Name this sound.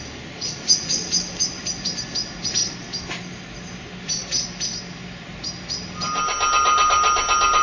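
bird, electric bell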